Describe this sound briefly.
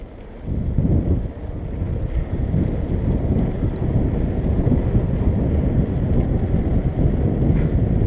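Wind buffeting the microphone of a camera on a moving bicycle.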